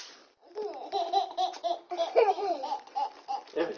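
A bang snap (snap rock) cracks once against concrete right at the start, then a baby laughs in a string of short, giggly bursts for about three seconds.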